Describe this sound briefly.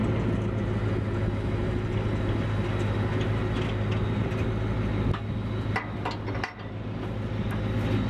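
An engine idling steadily.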